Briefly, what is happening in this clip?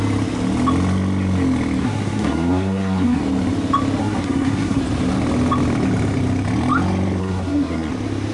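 Lowered pickup trucks driving slowly past one after another, their engines running at low speed with a steady low hum that rises and falls as each one goes by.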